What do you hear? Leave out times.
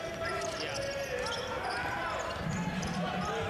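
A basketball dribbled on a hardwood court, with faint voices calling out across the gym.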